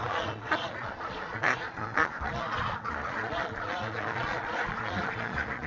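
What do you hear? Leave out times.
A flock of ducks and geese calling together, many short quacks and honks overlapping without pause.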